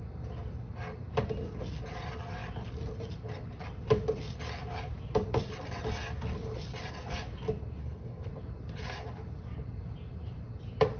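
A metal ladle scraping and knocking against the bottom and sides of a stainless steel stockpot as soy milk is stirred while coming to the boil, with several sharp clinks, the loudest about four seconds in and near the end, over a steady low rumble.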